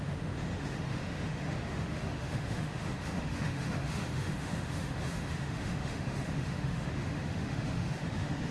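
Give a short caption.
A CSX freight train of open-top hopper cars rolling past at close range, with a steady low rumble and the clatter of steel wheels on the rails.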